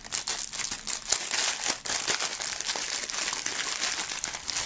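Clear plastic bag crinkling and crackling as an item is pulled out of it by hand.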